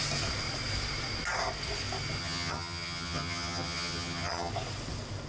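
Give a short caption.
A steel spatula stirring and scraping pieces of dudhi muthiya through a thick, simmering tomato gravy in an aluminium kadai, with a few clinks of the spatula against the pan over a steady sizzle.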